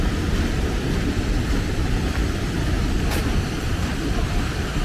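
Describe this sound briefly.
Steady outdoor city ambience: a continuous low rumble of road traffic under an even hiss of rain, with a few faint ticks.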